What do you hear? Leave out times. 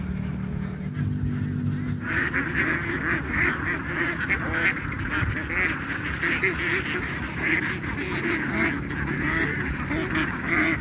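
A large flock of domestic ducks quacking all at once.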